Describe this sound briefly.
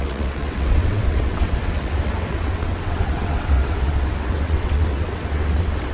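Rain on a wet city street: an even hiss with a low rumble underneath.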